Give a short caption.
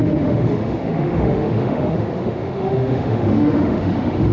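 Steady background noise of a large hall with faint, indistinct voices.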